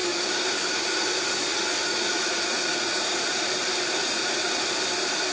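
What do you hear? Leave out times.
Countertop blender motor running steadily at high speed, puréeing a hot sweet pea and basil sauce.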